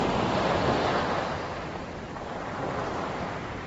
At the beach, Sound of the waves
Zoom H2n MS +XY